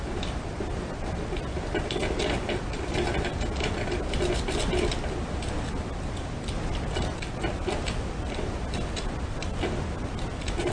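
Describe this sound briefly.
Lock pick raking the pins of a small lock held under tension.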